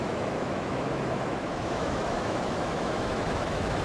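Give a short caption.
Ocean surf breaking and washing up the beach: a steady, continuous rush.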